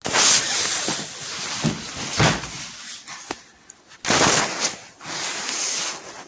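Rustling and scuffing of plush toys and fabric handled close to the phone's microphone, with two sharp thumps, one a bit under 2.5 seconds in and one nearly 4.5 seconds in.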